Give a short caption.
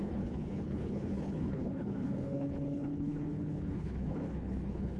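SVARZ-MAZ-6235.00 trolleybus heard from aboard while driving: a steady rumble with a constant hum, and the electric traction drive's whine rising in pitch several times as it speeds up.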